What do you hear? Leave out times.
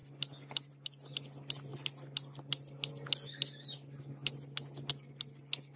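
Sharpening stone drawn in short strokes along the edge of a steel sword blade, each stroke a brief scrape of stone on steel.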